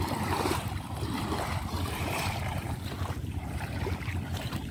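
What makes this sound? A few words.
water splashing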